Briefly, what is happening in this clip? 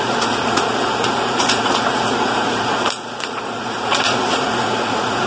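Large paper shooting target being unfolded and handled, with scattered paper crinkles, over the steady hum of a spinning ceiling fan.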